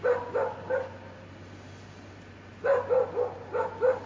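A dog barking in two quick runs of short barks: about three a little under half a second in, then about six more from about two and a half seconds in.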